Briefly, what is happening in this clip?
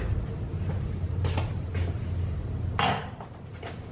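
Kitchen handling sounds: scattered knocks and clinks of a ceramic citrus juicer and other kitchenware on a countertop.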